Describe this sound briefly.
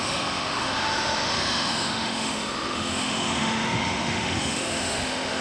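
Backpack brush cutter's small engine running steadily, its pitch wavering a little as the blade works through tall grass.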